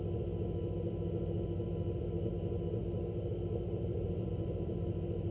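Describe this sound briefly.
An engine running steadily at a raised speed.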